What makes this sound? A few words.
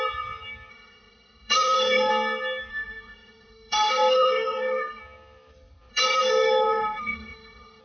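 church bell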